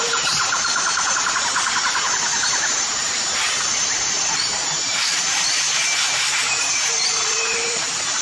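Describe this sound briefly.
Outdoor nature ambience of birdsong and insects.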